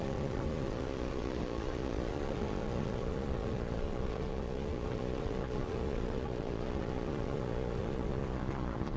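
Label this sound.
outboard motor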